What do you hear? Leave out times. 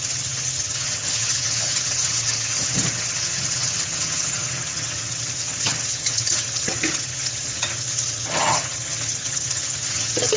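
Marinated pork slices with onion, garlic and carrots sizzling steadily in a hot frying pan, over a steady low hum.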